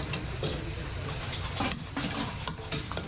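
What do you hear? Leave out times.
Long metal ladle scraping and knocking against a steel wok as a cook stir-fries, with short scattered clacks, over a steady low rumble from the busy wok station.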